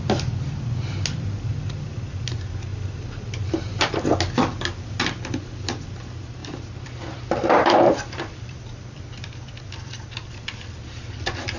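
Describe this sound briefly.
Scattered clicks and knocks of hand tools, wires and small plastic electrical parts handled on a wooden workbench, including a screwdriver working the terminal screws of a DIN-rail power supply.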